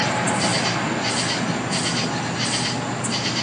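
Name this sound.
cricket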